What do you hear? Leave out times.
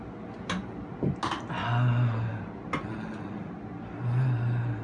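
A few sharp clicks.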